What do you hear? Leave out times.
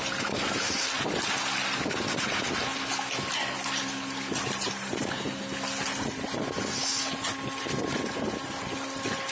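Water splashing irregularly as a tiger shark thrashes at the surface alongside a boat.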